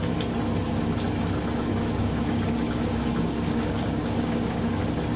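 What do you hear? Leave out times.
Fish curry simmering in an open clay pot, a steady bubbling over a low, even hum.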